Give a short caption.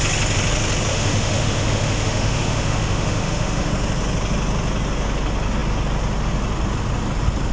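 Street traffic: a vehicle engine running steadily close by.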